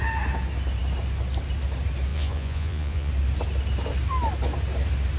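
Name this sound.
rooster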